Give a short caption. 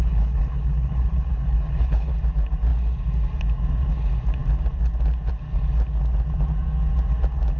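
Steady low rumble of wind and riding noise on the microphone of a moving bicycle, with a few faint clicks.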